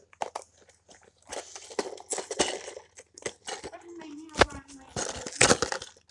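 A cardboard toy box being pulled open and handled: irregular crackling, scraping and sharp clicks and knocks, loudest about four and a half to five and a half seconds in.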